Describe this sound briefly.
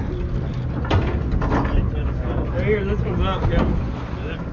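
Boat's engine humming steadily, with scattered knocks and clunks on deck and voices in the background.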